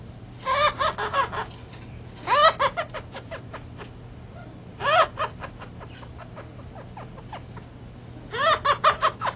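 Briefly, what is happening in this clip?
Blue-headed pionus parrot laughing.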